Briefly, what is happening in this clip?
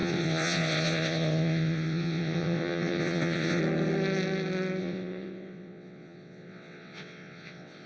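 TCR touring cars' turbocharged four-cylinder engines at race pace.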